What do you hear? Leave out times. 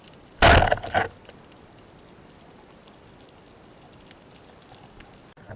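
Rubber-band speargun fired underwater.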